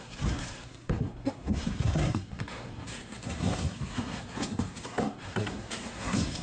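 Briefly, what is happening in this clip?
A new bathroom exhaust fan being unpacked from its box: a long run of irregular rustling, knocks and clinks as the fan and its parts are handled.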